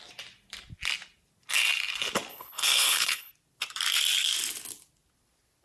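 Plastic pearl beads poured from a plastic cup onto slime, rattling in three loud pours starting about one and a half, two and a half and three and a half seconds in, with a few lighter clicks before and after.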